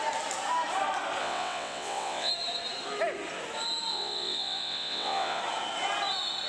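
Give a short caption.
Busy wrestling-tournament hall.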